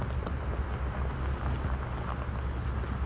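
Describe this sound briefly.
The 2022 Infiniti QX55's engine works hard at high revs as the SUV climbs a steep dirt hill, heard from a distance under a low wind rumble, with small crackles of gravel under the tyres.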